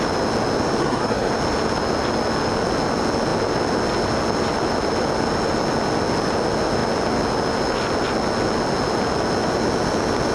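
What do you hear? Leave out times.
FPV model aircraft's motor and propeller running steadily in flight, heard from the onboard camera: a constant rush of noise with a steady high whine and a low hum on top.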